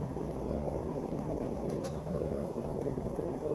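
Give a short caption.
Steady, even engine and airflow noise of a jet airliner heard from inside the passenger cabin during descent.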